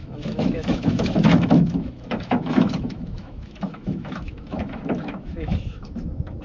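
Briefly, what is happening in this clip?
Cast net being worked by hand in a small boat: water dripping and splashing off the mesh, with many short knocks and clatters against the boat.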